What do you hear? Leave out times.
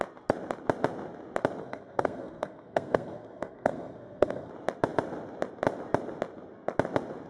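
A long ground display of firecrackers going off without a break.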